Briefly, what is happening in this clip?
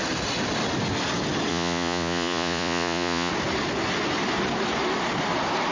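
Steady noise of a twin-engine widebody jet airliner's engines as it rolls down the runway just after touchdown, heard from a distance.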